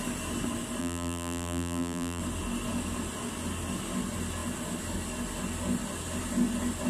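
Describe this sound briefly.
Foam-cutting machinery running steadily: a continuous hum and hiss with a constant high whine over a regular low pulsing.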